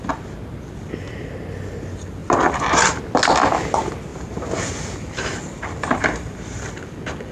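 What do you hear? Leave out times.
Plastic toy playset pieces being handled and pressed together on a floor: scattered clicks, taps and scrapes.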